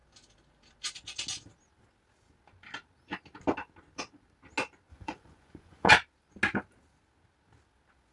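Aluminium extrusion profiles being handled on a wooden table: a short scrape about a second in, then a string of irregular metal clicks and knocks as the pieces and corner bracket are fitted, the loudest about six seconds in.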